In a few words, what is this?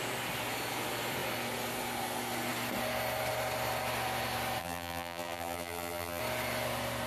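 vacuum cleaner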